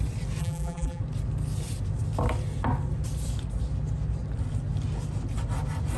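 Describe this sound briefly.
Chef's knife cutting raw beef liver into chunks on a wooden cutting board.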